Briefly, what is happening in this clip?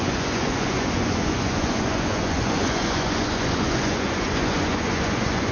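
Ocean surf breaking and washing over rocks close by, a steady, even rush of water.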